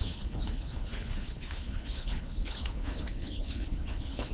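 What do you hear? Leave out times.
Light rain: scattered drops ticking irregularly, with birds chirping now and then and a low wind rumble on the microphone.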